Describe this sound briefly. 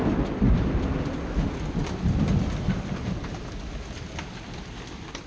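Hailstorm: heavy rain and hail falling, a steady hiss dotted with many sharp ticks of hailstones.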